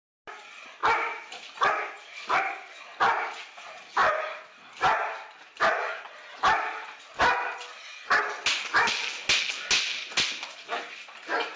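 German Shepherd barking over and over, one bark about every three-quarters of a second, quickening about eight and a half seconds in. This is the dog's drive barking at the start of bite-work training.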